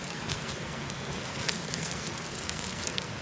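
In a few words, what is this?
dry leaves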